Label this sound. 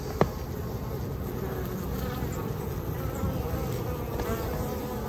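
honeybees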